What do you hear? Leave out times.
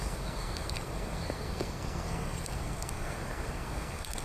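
Knife blade scraping bark off a hazel stick.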